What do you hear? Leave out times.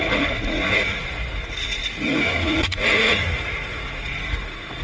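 2005 Kawasaki KDX200's two-stroke single-cylinder engine revving up and falling back again and again as the bike is ridden along a rough dirt trail, heard from a helmet-mounted camera.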